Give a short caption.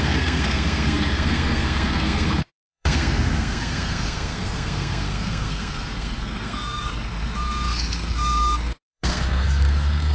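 Highway traffic: a steady low rumble of trucks and cars going by.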